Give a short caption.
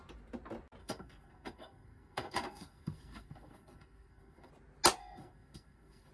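Irregular clicks and knocks of metal drawer hardware on an IKEA Maximera drawer box as the drawer front is handled and lined up for attaching. About a dozen separate clicks.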